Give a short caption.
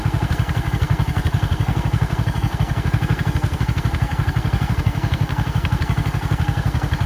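A vehicle engine idling steadily, a low, even running sound with no change in speed.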